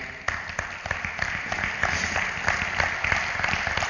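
Audience applauding: a steady, dense patter of many hands clapping.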